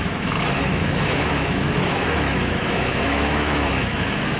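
Honda Scoopy carburetted scooter's single-cylinder engine and CVT running steadily, a little louder through the middle. Smooth, without the rough CVT noise that a worn roller-housing bushing had caused, which has now been replaced.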